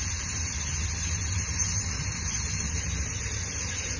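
Steady hiss over a low hum, with no distinct events.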